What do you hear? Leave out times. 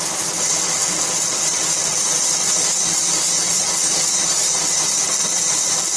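Fracino Roastilino hot-air coffee roaster running.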